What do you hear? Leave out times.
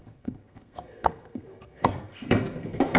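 Metal hand tools clinking, knocking and scraping against a vacuum cleaner motor's metal impeller as its centre nut is worked loose with an adjustable wrench and pliers, a screwdriver jammed in the blades to hold it. Irregular bursts of sharp clicks and knocks, with a few quiet spells between them.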